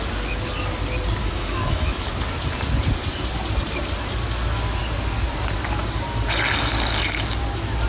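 Cast net being drawn in through shallow pond water, with a burst of splashing and water streaming off the mesh about six and a half seconds in as it is lifted clear.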